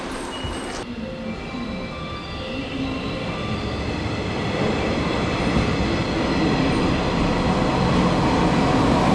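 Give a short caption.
Electric commuter train at a station platform.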